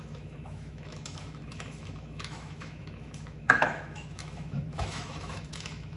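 Plastic bag of pancake mix crinkling and rustling in small irregular crackles as it is handled and tipped into a measuring cup, with one sharp knock about three seconds in.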